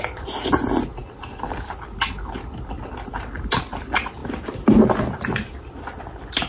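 Close-up mouth sounds of someone eating pho: chewing with scattered wet smacks and clicks, and one louder mouth sound a little past four and a half seconds in.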